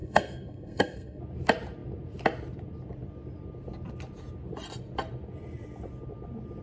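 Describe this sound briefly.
Chef's knife slicing brown champignon mushrooms on a wooden cutting board.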